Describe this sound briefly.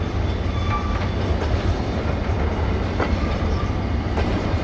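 Covered freight wagons of a passing freight train rolling by steadily, wheels clacking over rail joints, with brief wheel squeals a few times.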